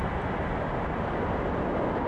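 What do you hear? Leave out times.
Airbus A330-200's Rolls-Royce Trent 700 turbofans on final approach: a steady rushing jet noise, strongest in the low and middle range.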